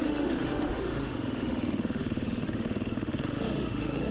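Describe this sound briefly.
Enduro dirt bike engine being ridden hard, its revs rising and falling constantly, heard close up from the rider's helmet camera.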